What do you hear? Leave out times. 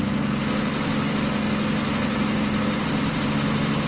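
1973 Triumph TR6's straight-six engine idling fast just after starting, as the distributor is turned by hand to set the ignition timing by vacuum.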